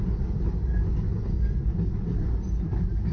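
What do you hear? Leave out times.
Steam train running steadily along the track: a continuous low rumble.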